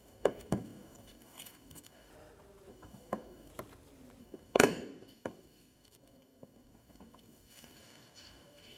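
Plastic push clips being pressed into a car's plastic fender liner and splash shield: a handful of sharp clicks and knocks over the first six seconds, the loudest about five seconds in, then only faint handling noise.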